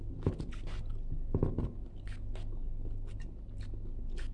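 Eating by hand: chewing and small clicks and taps of fingers working food on a plate, over a steady low hum.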